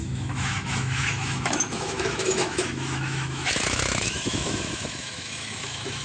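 DCA APB20C electric impact wrench running in bursts, hammering on an engine bolt through a long socket, with a louder burst about three and a half seconds in.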